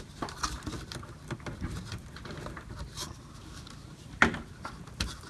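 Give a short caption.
Wire strippers working on stranded wire: faint, scattered clicks and snips as the insulation is cut and pulled off.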